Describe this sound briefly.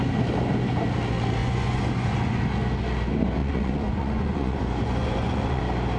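Kobelco crawler excavator's diesel engine running steadily as the machine swings and digs.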